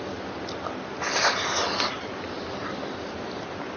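Close-up eating sounds: a handful of rice is put into the mouth by hand and chewed, with a short noisy mouth sound a little over a second in.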